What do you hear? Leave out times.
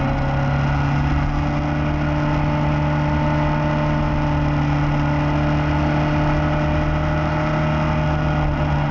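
Motorcycle engine running steadily at cruising revs with only small changes in pitch, heard from an onboard camera along with wind rush.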